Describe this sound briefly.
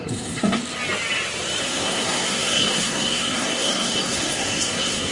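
Metalworking on a rolled steel wheel-rim band.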